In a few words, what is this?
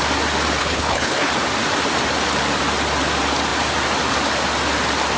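stream cascade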